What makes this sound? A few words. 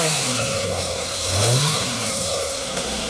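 chainsaw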